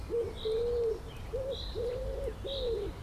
Drzymały, Gorzów Wielkopolski, Polska - Siemiradzkiego park.
Birds in Siemiradzkiego park. The place where recording has been captured used to be the pond with the small waterfall before the second war, now it's a dry part of the park.
23 April 2020, ~15:00